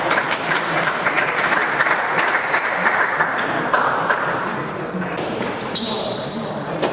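Table tennis balls clicking off tables and bats in quick, irregular clicks, busiest in the first half and sparser later, over a steady hubbub of voices echoing in a large sports hall.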